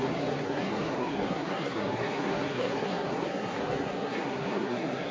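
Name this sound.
ocean waves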